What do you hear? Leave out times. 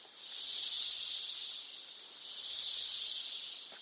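Rainforest insect chorus.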